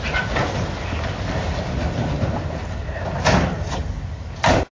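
Dump truck tipping a load of broken rock: a diesel engine runs under the clatter of rocks sliding out of the raised steel bed. Two loud crashes come about three and a half seconds in and again near the end, then the sound cuts off suddenly.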